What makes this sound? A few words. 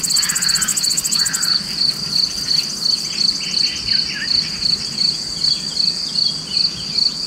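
insect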